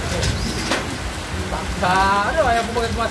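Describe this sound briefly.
Steady rain falling.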